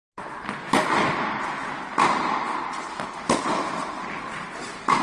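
Tennis balls struck with rackets in a warm-up rally: four sharp strikes about a second and a quarter apart, with fainter ball bounces between. Each strike rings on in the reverberant indoor tennis hall.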